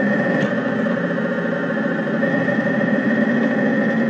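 Rostock delta 3D printer running mid-print: its stepper motors whine with a steady high tone over a fast, fluttering hum as the carriages move on their rods.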